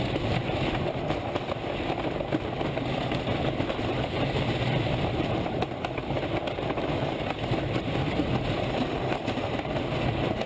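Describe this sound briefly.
Roller coaster in motion: a steady rumble of the train's wheels on the track mixed with rushing wind.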